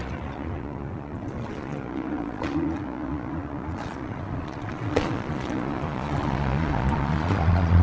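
Water splashing and rippling around a swimmer, over a steady faint hum and a low rumble that grows louder near the end.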